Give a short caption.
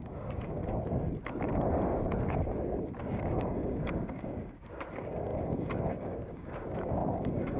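Skate skis scraping and gliding over groomed snow.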